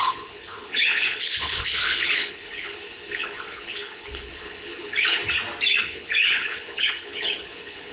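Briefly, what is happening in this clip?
Several budgerigars chattering and warbling, with quick chirps and harsh squawks coming in irregular bursts with short pauses.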